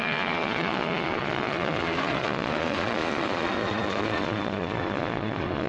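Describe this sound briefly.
Jet aircraft's engines, loud and steady as it passes close by.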